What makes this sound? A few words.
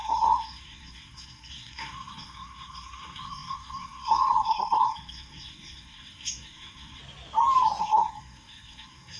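zebra dove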